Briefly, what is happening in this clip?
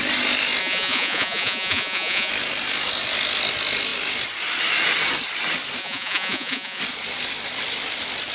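Electric chipping hammer fitted with a vacuum dust shroud, chipping up floor tile at a turned-down hammer speed. The speed is lowered so that neighbouring loose tiles don't vibrate.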